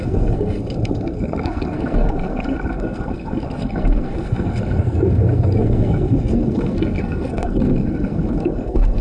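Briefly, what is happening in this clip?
Scuba diver breathing through a regulator underwater.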